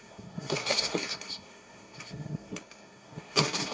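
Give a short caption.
Yamada FZ 53 four-stroke glow model engine with propeller starting on its first run after a rebuild: a few short bursts.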